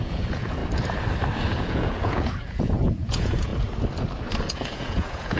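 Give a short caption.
Wind buffeting the microphone of a camera on a mountain bike running fast down a dirt slope, a loud, rough rumble, with scattered sharp clicks and rattles from the bike.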